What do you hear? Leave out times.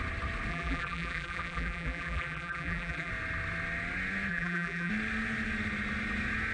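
Snowmobile running steadily along the trail, heard from the rider's seat.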